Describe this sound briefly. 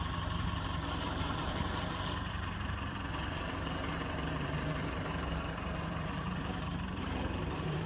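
A 2012 Dodge Ram 1500 pickup's engine idling steadily.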